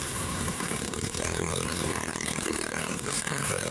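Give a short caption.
Steady low mechanical hum with a background hiss.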